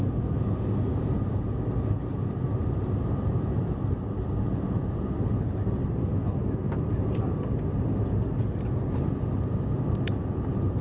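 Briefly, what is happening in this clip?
Jet airliner cabin noise in cruise flight: a steady low rush of engines and airflow heard from inside the cabin.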